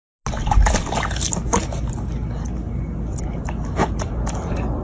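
Silence for about half a second, then a puppy pawing and splashing at water in a small plastic tub: sloshing and dripping with a few sharp splashes over a steady low background rumble.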